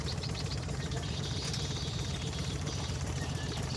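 Engine of a wooden river-taxi boat running steadily, a low even drone heard on board, with a faint hiss of water and wind over it.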